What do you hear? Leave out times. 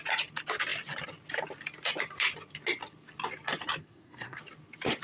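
Thin cardboard gift box being folded and assembled by hand: irregular rustling and creasing of the card, with many light taps and clicks.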